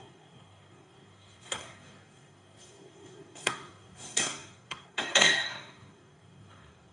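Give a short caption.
Metal spoon scraping and clinking against a small steel saucepan as butter is worked into starch, in irregular strokes, a few of them ringing briefly.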